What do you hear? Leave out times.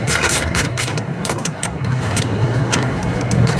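Ratchet spanner clicking in quick irregular runs, with metal tools clinking, as bolts on a ride-on mower's frame and transaxle are undone.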